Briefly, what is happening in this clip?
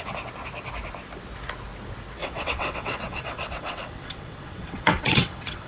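Coloured pencil shading on sketchbook paper: faint stretches of quick back-and-forth scratching strokes that stop and start. A few light knocks come between them.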